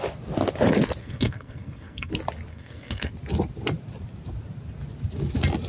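Scattered soft crackles and rustles of a phone being handled over grass, with a louder cluster about a second in.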